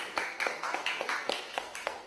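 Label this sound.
applause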